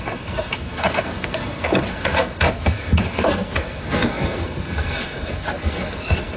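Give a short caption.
Irregular clicks and knocks of a heavy battery cable's ring lug being fitted onto a battery kill-switch post, with the nut spun on by hand and the stiff cable knocking against the sheet-metal panel.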